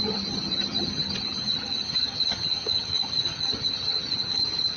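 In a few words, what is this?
insect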